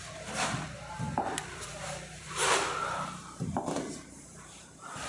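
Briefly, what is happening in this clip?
Irregular rubbing and scraping with a few light knocks, as of hands handling materials, over a faint steady low hum.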